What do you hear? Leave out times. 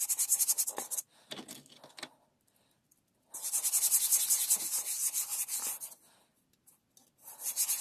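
Hand rubbing over a painted steel helmet shell, working rust-coloured powder into the paint to age it. A dry, hissy scrubbing.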